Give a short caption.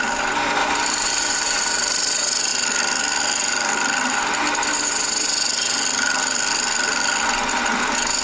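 Wood lathe running while a hand-held turning tool cuts into the face of a spinning wooden disc: a steady scraping hiss over the lathe's even whine.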